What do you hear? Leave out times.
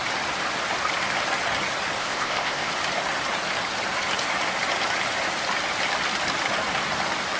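Heavy rain falling steadily, a dense even hiss of countless drops.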